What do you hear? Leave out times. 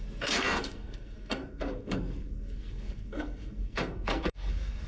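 Workshop handwork with metal parts and tools: scattered clicks, taps and knocks.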